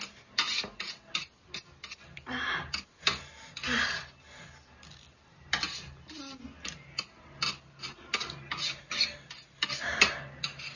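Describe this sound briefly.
Close-miked eating sounds: chewing and mouth noises of someone eating spicy cheesy Maggi noodles, with irregular clicks and scrapes of metal chopsticks against a steel tray.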